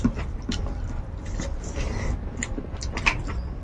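Close-up chewing and mouth smacks of people eating by hand, with a few short soft clicks scattered through.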